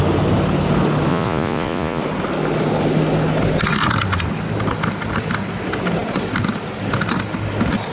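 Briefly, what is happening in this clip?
Shallow mountain creek running fast over rocks, a steady rush of water.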